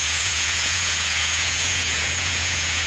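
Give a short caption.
Dense, steady, hiss-like din of chatter from a very large flock of European starlings passing overhead and settling in nearby trees, with no single call standing out.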